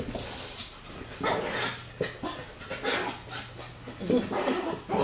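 Small dog in hyperactive play, barking and whimpering in short, irregular bursts.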